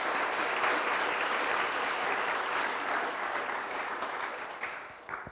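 Audience applauding at the end of a talk, dying away about five seconds in.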